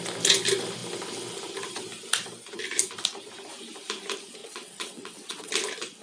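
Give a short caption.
Lightweight line-retriever spool spinning as it pulls in 6 mm rope.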